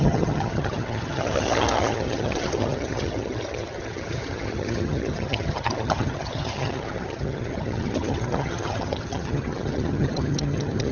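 Lake water lapping with wind rumbling on the microphone, and a low thump right at the start.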